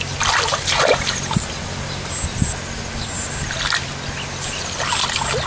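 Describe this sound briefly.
Hands and legs sloshing and splashing in shallow muddy water while groping for fish, in short irregular spells of splashing with quieter gaps between.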